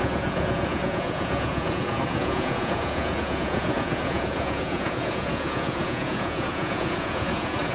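Vintage farm tractor's engine running steadily as it drives on a polygonal wheel of hinged steel plates, with a continuous mechanical clatter.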